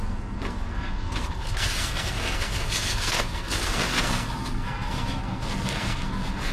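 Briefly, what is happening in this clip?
A steady low mechanical hum with a faint constant whine runs throughout.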